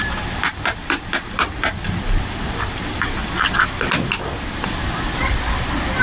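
Wax crayon and plastic toy knife on a plastic toy cutting board: a quick run of sharp clicks, about four a second for two seconds, then a few more clicks a second or so later as the knife cuts into the crayon.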